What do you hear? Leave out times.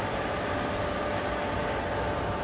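Metal lathe running steadily: a hum with two steady whining tones.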